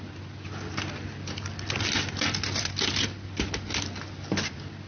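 Clear plastic nail-tip sample sticks clicking and clacking against each other and on a metal ring as they are handled and threaded on: a run of sharp, irregular clicks from about two seconds in.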